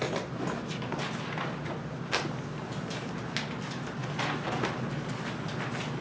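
Lecture-room sounds while a class works on its own: a steady low hum with scattered small knocks and rustles. A sharp knock comes right at the start, and the loudest one comes about two seconds in.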